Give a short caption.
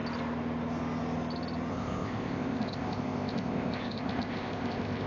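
Custom Volkswagen Super Beetle rat rod driving along at road speed, heard from inside the car: a steady engine hum under a constant rush of wind and road noise.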